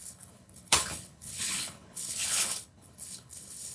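Deco mesh and raffia rustling and crinkling as a wreath is turned over and handled, with a sudden knock about a second in.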